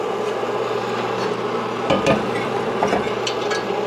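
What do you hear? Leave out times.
Sunnen honing machine running steadily while a motorcycle cylinder is stroked back and forth over the spinning hone, its 280-grit stones rasping against the cast-iron bore.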